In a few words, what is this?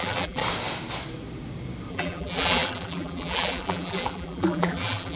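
pouring water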